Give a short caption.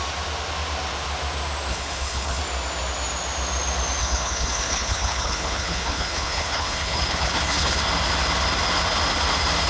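Canadian National diesel-hauled freight train approaching and passing.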